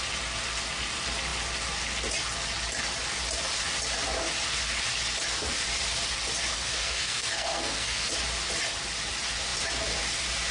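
Chopped tomatoes, onions and garlic sizzling in hot oil in an aluminium kadai. A steel spatula scrapes and clicks against the pan as they are stirred. There is a louder burst of sizzle right at the start as the tomatoes drop in.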